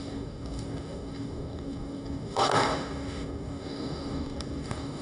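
Two quick knocks close together about two and a half seconds in as small valve parts are handled on a workbench, over a faint steady hum, with a few light ticks of handling afterwards.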